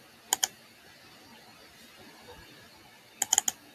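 Clicking at a computer: a pair of sharp clicks about half a second in, then a quick run of four clicks near the end, over a very quiet room.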